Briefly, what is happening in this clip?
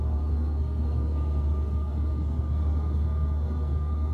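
Cabin noise of a Canadair CRJ-700 regional jet in flight: a loud, steady low rumble with a constant whine from its rear-mounted GE CF34 turbofan engines, and fainter higher tones that drift slightly in pitch.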